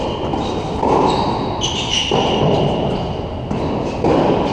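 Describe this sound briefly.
Tennis rally in an indoor tennis hall.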